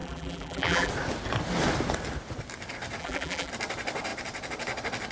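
A couple of small knocks, then faint, quick back-and-forth rubbing of an abrasive pad on aluminum tubing, scuffing its surface clean and rough before a hole in it is patched.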